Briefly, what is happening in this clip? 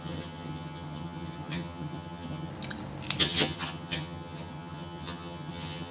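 A person chewing a mouthful of soto ayam with rice.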